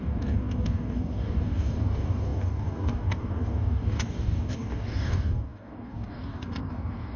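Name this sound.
wire connectors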